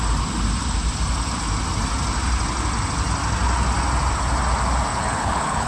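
Steady outdoor background noise: a low rumble and an even rushing hiss, with a constant high-pitched insect drone above it.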